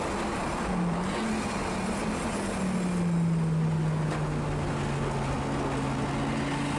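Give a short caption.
1984 Audi 4000 race car's engine running hard under racing load, heard loud inside the stripped, caged cabin along with road and wind noise.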